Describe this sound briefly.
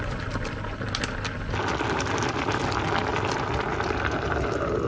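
Kitchen cooking sounds in sequence.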